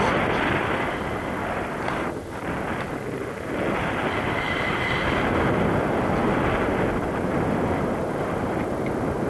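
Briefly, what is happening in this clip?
Wind rushing over the camera microphone during a tandem paraglider flight, a steady noise that swells and dips, with a couple of brief knocks.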